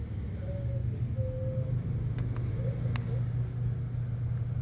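A steady, low machine hum, the kind a running engine or motor makes in the background, with two light clicks near the middle.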